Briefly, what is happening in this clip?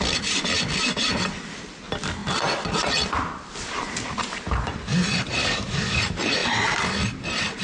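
Hoof rasp filing the edge of a horse's hoof wall in repeated strokes, rounding off and evening the toe.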